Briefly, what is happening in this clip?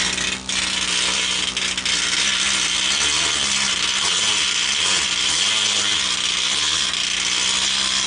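Pneumatic needle scaler chattering steadily against the rusty steel frame rail of an International Scout 80, its needles hammering off rust and scale.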